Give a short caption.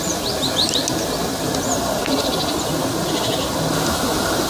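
Small songbirds in a pine tree giving short, high chirps and call notes in a few scattered clusters over faint steady background noise.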